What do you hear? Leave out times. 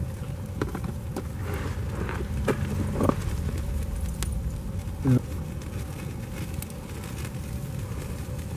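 Steak sizzling on a wire grill over campfire coals, with scattered small crackles and pops from the fire.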